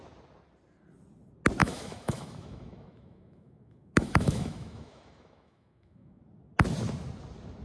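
Aerial fireworks bursting overhead: about five sharp bangs, two or three seconds apart, each trailing off in a rolling echo.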